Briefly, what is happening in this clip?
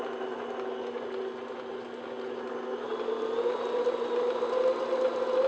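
Electric stand mixer with a paddle attachment running, creaming butter as sugar is added.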